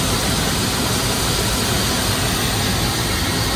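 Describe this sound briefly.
Single-engine light airplane's piston engine and propeller running steadily, mixed with air noise, heard from inside the cabin during the descent on approach.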